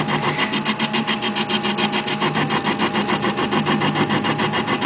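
Taig benchtop lathe running while a carbide insert takes a dry cut in aluminum, a steady motor hum under a fast, even pulsing. This is a truing-up cut on stock that was not set running true in the chuck.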